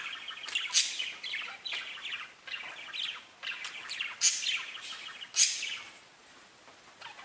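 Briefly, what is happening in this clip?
Several budgerigars (pet parakeets) chattering and warbling in a constant stream of chirps.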